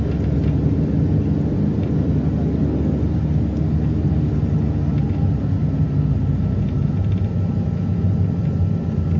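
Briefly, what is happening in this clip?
Steady low road and engine rumble of a minivan driving along a highway, heard from inside the cabin.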